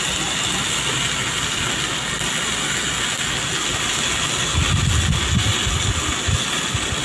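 Steady sizzle of food frying in a pan, with a few soft low knocks about four to five seconds in.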